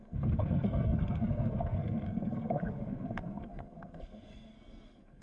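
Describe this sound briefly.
Scuba diver breathing underwater through a regulator: a short hiss at each inhalation.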